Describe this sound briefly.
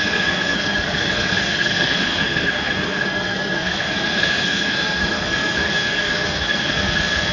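Mitsubishi F-2 fighters' General Electric F110 turbofan engines running at ground idle: a steady jet whine, an even high tone over rushing noise.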